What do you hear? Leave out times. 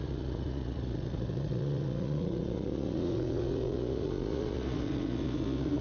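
Ducati Monster 821's L-twin engine under way on a winding road, its pitch rising and falling again and again as the rider opens and closes the throttle and shifts gears.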